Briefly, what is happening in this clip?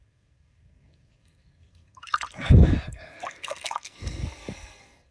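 Water splashing and dripping at a lake's edge as a caught trout is released.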